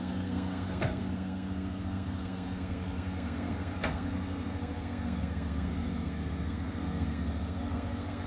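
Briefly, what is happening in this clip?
Caterpillar 320D hydraulic excavator's diesel engine running steadily under load while it digs soil and loads it into a dump truck, with a few sharp knocks.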